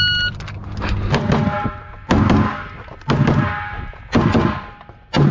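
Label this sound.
pistol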